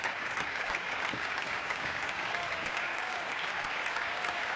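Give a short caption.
Theatre audience applauding.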